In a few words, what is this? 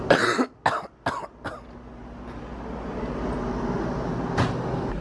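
store ambience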